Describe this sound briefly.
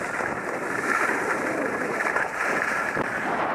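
Skis sliding and scraping over snow in a continuous rushing hiss that swells and eases with the turns, mixed with wind on the microphone.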